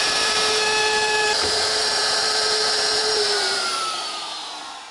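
Compact DeWalt router running at full speed while routing a hinge mortise in the cabinet. About three and a half seconds in it is switched off, and its whine falls in pitch and fades as the motor winds down.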